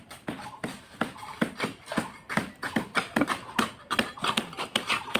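Quick, irregular scraping and tapping of hand tools working wet concrete and mortar, several strikes a second.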